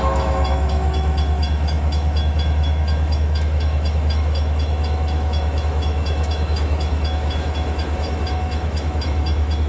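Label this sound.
train horn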